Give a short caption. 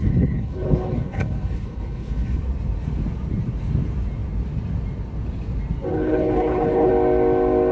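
Freight train cars rolling past with a steady low rumble while a diesel locomotive's chime horn sounds repeatedly.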